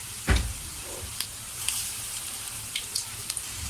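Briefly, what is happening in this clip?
Zucchini fritters sizzling as they shallow-fry in a finger's depth of oil, the hiss swelling now and then. Over it come several short, high-pitched calls that rise and fall, and a few sharp knocks.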